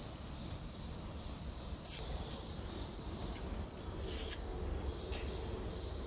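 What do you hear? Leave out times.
Crickets chirping in a steady high trill that swells and fades in uneven pulses.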